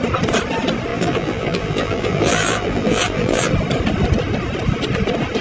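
Slurping and crunchy chewing of seaweed salad, in a few short bursts about halfway through, over a steady low rumble.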